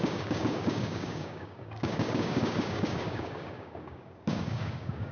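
Aerial fireworks shells bursting, each burst followed by a dense, rapid crackling that fades away. Fresh bursts come suddenly about one and a half seconds in and again about four seconds in.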